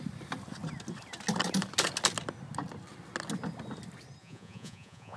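Armadillo swimming at the surface, paddling with its feet: irregular small splashes and sputters of water, busiest about one and a half seconds in.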